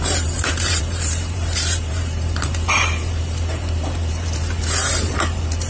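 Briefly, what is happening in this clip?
Knife slicing spring onion stalks on a plastic cutting board: a few sharp clicks of the blade against the board.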